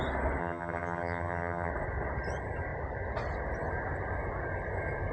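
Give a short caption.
Double-stacked container wagons of a long freight train rolling steadily past, a continuous rumble of wheels on rail.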